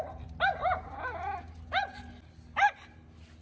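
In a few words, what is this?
dog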